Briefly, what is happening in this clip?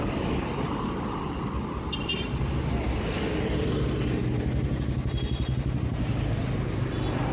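Road traffic passing close by: engines of motor scooters and cars, with vehicle horns honking.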